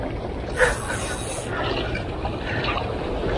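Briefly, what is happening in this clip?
Small waves lapping and washing against shoreline rocks.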